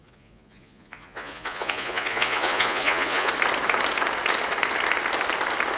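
A congregation applauding: after a second and a half of quiet, clapping breaks out, swells and holds steady.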